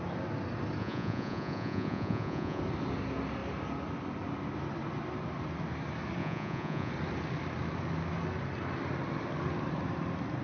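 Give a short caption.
Road traffic: the engines of passing auto-rickshaws and other vehicles running steadily.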